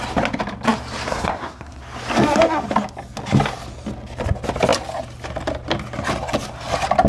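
Cardboard sunglasses box being opened by hand: flaps pulled open and folded paper inserts slid out, with irregular rustling, scraping and light knocks against a wooden surface.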